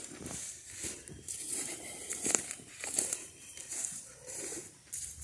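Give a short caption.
Footsteps crunching and rustling through dry leaf litter and low undergrowth on a forest floor, a faint irregular crackle with each step.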